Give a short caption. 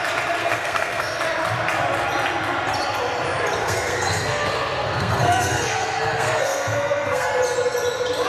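Basketball game on a hardwood court: a ball dribbled and bounced, many short sneaker squeaks on the floor, and players' voices calling out.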